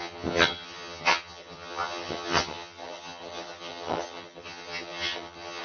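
A 500D Cordura nylon haversack being handled and turned inside out: fabric rustling and scuffing, with a few sharp clicks and knocks from its hard parts.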